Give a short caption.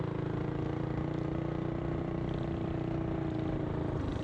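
Mini bike engine running continuously under riding load, its pitch rising and falling as the throttle is opened and eased.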